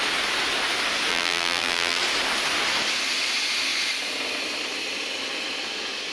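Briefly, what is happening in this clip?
Plasma torch of a CNC plasma cutting machine cutting metal: a loud, steady hiss.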